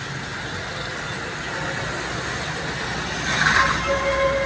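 Steady roadside traffic noise, with a short loud rush of noise about three and a half seconds in, followed by a vehicle horn sounding one steady tone that starts about four seconds in and holds to the end.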